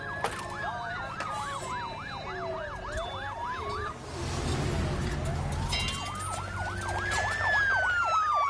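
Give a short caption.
Police car siren wailing.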